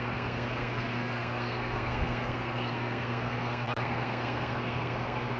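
Steady background hiss with a low electrical hum, unchanging throughout, and a few faint short high chirps.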